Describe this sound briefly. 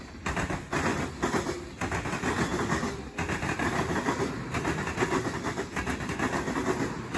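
Freight train of covered hopper cars rolling past close by: steel wheels clattering in a quick, uneven clickety-clack over the rail joints and crossing track.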